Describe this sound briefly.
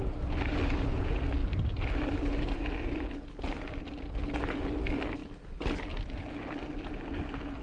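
Mountain bike riding fast over a dirt and loose-rock trail, picked up by a bike-mounted camera: wind rush and rumbling tyres with a steady hum, and sharp knocks and rattles as the bike hits bumps and stones, loudest a few times along the way.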